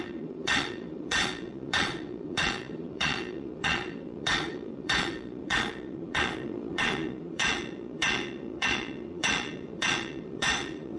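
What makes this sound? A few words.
hammer on anvil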